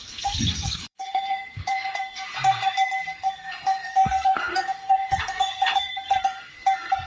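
Bells on a string of walking camels, ringing in a quick, uneven patter. Gusts of wind thump on the microphone.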